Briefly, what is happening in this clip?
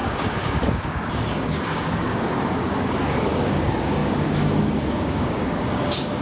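A fire engine's motor runs steadily and loudly at the scene while it supplies water to a hose line on a burning truck.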